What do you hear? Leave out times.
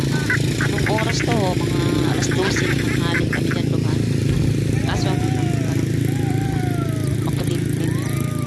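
Indistinct voices of people talking, off and on, over a steady low rumble.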